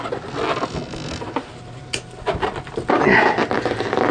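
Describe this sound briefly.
A rubber balloon being handled and knotted: rubbing and creaking of stretched rubber.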